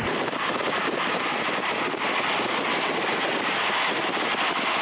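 Steady, loud rush of wind and tyre noise as a road train's container trailers pass close alongside the car.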